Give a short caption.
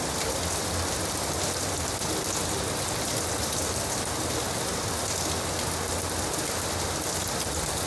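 Gentle, steady rain falling, with scattered louder drops standing out from the even patter.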